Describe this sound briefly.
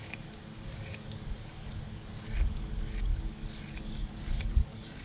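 Scissors snipping fiberglass cloth in short, repeated cuts, over a steady high-pitched insect drone.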